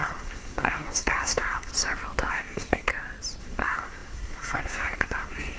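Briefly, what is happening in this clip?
Only speech: a woman whispering steadily, with crisp hissing s-sounds.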